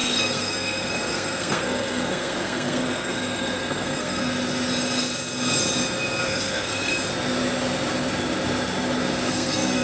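Butcher's electric machine running steadily behind the counter, with a low hum that comes and goes irregularly and a few brief brighter surges.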